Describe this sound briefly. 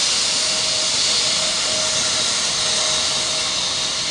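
Turbofan engines of an Embraer E-Jet airliner taxiing at low power: a steady jet hiss and whistle with a faint constant whine.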